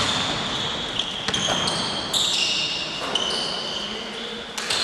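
Basketball shoes squeaking on a hard gym floor during play: a run of short, high squeaks, with a few ball bounces echoing in a large gym.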